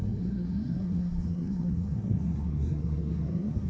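Motorboat engine running steadily: a constant low hum with a rumble beneath.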